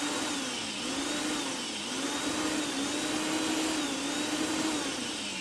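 Electric drill motor running at high speed, its whine dipping briefly in pitch about once a second, then winding down near the end.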